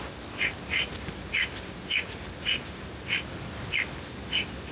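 Worn front wheel hub bearing from a 2016 VW Jetta turned by hand, giving about nine faint short scrapes at just under two a second. This slight noise is the sign of the worn bearing that is being replaced.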